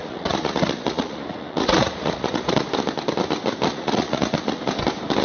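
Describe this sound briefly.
Fireworks display: aerial shells bursting overhead in a rapid, continuous barrage of bangs and crackles.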